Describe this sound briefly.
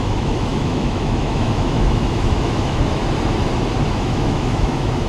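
Sea surf breaking and washing over rocks in a steady, continuous wash, with wind buffeting the microphone in a heavy low rumble.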